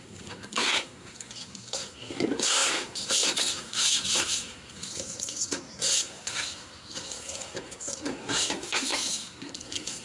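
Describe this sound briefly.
Hand pressing and patting down loose, crumbly potting soil in a cement pot, firming it to close air gaps around the roots.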